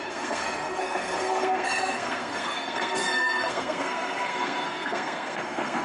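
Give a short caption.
SNCF Corail passenger coaches rolling slowly through station tracks, wheels clicking over rail joints and squealing high on the curves and points. Several sharper squeals stand out.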